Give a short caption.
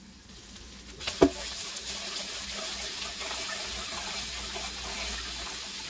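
Kitchen handling sounds: a metal pot and a plastic lid knock and clatter a number of times.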